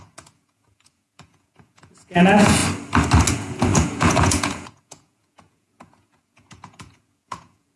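Scattered single keystrokes on a computer keyboard, a few at a time, as code is typed. A louder stretch of a person's voice without clear words cuts in from about two to four and a half seconds in.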